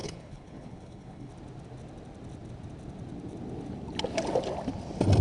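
A faint steady low hush for most of the stretch, then a few sharp clicks and rustling handling noise in the last two seconds as a cutthroat trout is lowered back into an ice-fishing hole.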